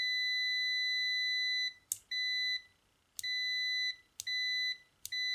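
Homelylife HT126B multimeter's continuity beeper in manual mode, sounding as the test lead tips touch. It gives one steady high beep for about two seconds, then a string of shorter beeps as the tips are tapped together, with small clicks of the metal tips making contact. The meter responds quickly in this mode.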